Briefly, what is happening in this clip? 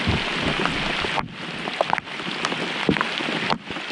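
Steady rain hiss with many sharp, irregular ticks of raindrops striking the plastic bag wrapped around the camera.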